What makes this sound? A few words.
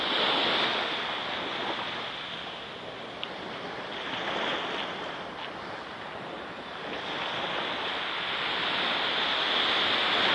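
ocean waves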